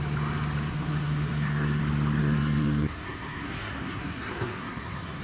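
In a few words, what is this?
engine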